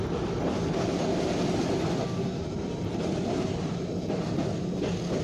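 W6-class tram running along a street track, heard from inside at the front of the car: a loud, steady running noise that holds even throughout.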